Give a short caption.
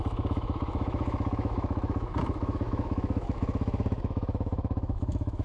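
Dirt bike engine running while riding, its note shifting with the throttle.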